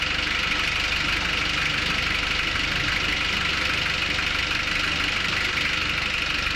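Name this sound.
car engine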